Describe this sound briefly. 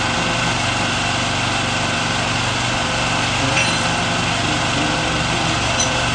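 Truck engine idling steadily, with a few short knocks.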